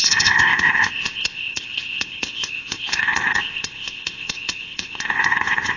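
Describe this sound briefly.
Frog chorus.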